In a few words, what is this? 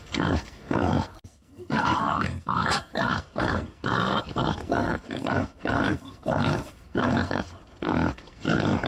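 animal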